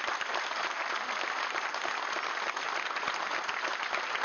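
An audience applauding steadily: a large crowd clapping after a speech.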